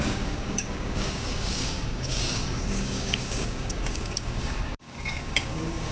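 Restaurant background: a steady low hum with scattered light clinks of dishes and cutlery. The sound cuts out for an instant about four and a half seconds in, then comes back with a brief louder clatter.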